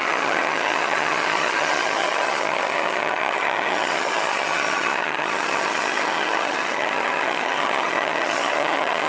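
Radio-controlled scale construction models working, a tipper truck and a crawler excavator: a steady whirring mechanical noise from their small electric drives and gearing, with no single knock or impact standing out.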